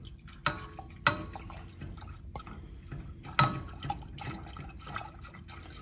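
Milk being poured from a glass measuring cup into a stainless steel saucepan while a whisk stirs it. The pour and splashing are quiet, with a few sharp ticks: two about a second in and a louder one past three and a half seconds.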